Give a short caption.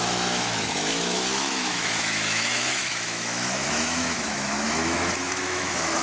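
ATV engine revving up and down over and over.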